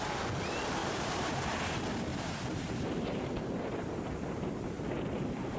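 Small waves breaking and washing up a sandy beach in a steady rush of surf, with wind buffeting the microphone.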